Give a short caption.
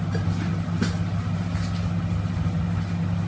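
Steady low electrical or motor hum.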